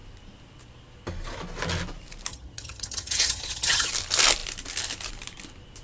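Foil wrapper of a 2022 Topps Stadium Club Chrome baseball card pack being torn open and crinkled by hand. A run of tearing and crinkling starts about a second in and is loudest past the middle.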